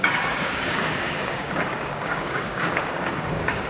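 Ice hockey play on an indoor rink: a steady scraping hiss of skates on the ice, with a sharp knock about a quarter second in and a few lighter stick-and-puck clicks after.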